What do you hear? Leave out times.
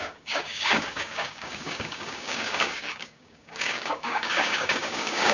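Long latex twisting balloons being twisted and locked together by hand, squeaking and rubbing against each other in an irregular stream of short squeaks.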